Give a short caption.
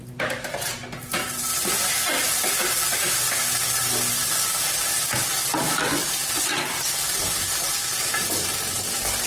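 Egg and ham frying in a pan: a steady sizzle with a few knocks of the utensil against the pan.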